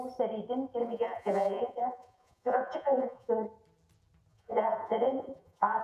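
Speech only: a person talking in short phrases, with a pause of about a second after the middle.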